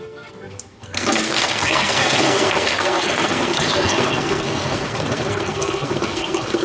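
Soda pouring from a stainless steel bowl through a plastic funnel into a glass carafe. The pour starts suddenly about half a second in and runs on steadily.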